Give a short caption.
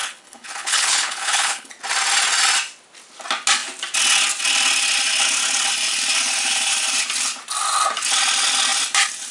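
Sandpaper disc rubbed by hand along a rusty steel machete blade, abrading the rust off.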